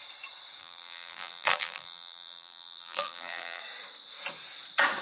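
A handful of sharp metallic clicks and knocks, spaced roughly a second apart, from hands working the fuel injector rack linkage on a Detroit Diesel 8V71 two-stroke engine with its cover off, checking whether the rack moves freely after years unstarted.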